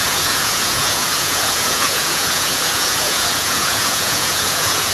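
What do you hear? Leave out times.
Steady outdoor wind noise, an even hiss with faint, uneven low rumbles of wind on the microphone.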